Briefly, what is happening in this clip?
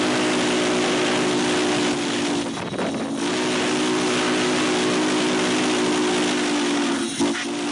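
The steam whistle of S.P.& S. 700, a 4-8-4 steam locomotive, blows three blasts of several notes sounding together: two long ones and a shorter one.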